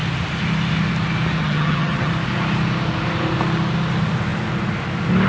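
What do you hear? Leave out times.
Claas Lexion 560 combine harvester running steadily while threshing soybeans, a constant engine and machinery drone.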